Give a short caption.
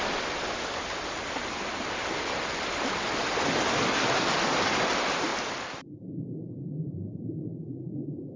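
Ocean waves surging and washing in slow swells.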